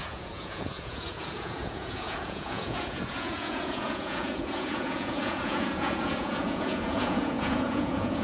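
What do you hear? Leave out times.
F-16 fighter jet flying a display pass.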